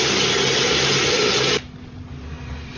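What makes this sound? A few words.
water tap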